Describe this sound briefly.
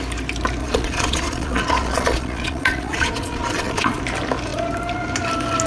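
A wooden spoon stirring beans and water in an Instant Pot's stainless steel inner pot: liquid sloshing, with scattered light clicks.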